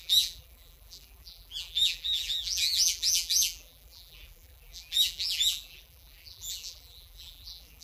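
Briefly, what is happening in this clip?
Small songbirds chirping and calling in quick, repeated bursts of high notes, on and off throughout, some bursts louder and closer than others.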